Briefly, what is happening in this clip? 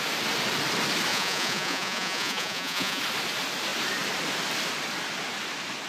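Lake water rushing and splashing in a steady wash, with wind in the air.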